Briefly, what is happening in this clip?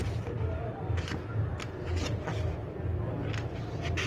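Pages of a paperback book flipped and riffled by hand: a series of short, crisp paper flicks in uneven clusters, over a low steady hum.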